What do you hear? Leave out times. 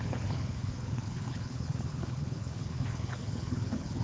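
Steady outdoor background noise with a constant low rumble.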